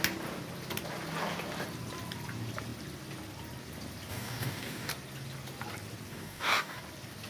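Cats eating small pieces of chicken meat: faint, scattered wet clicks and smacks of chewing, a few of them sharper and louder near the end.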